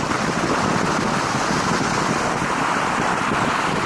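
Steady wash of ocean surf breaking on a sandy beach, mixed with wind on the microphone.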